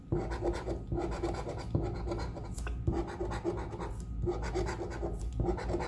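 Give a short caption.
Scratch-off lottery ticket being scratched with a hand-held scraper tool, rubbing off the coating over the number panels.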